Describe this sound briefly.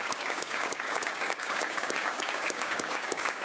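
Large standing audience applauding, a dense mass of many hand claps kept up steadily.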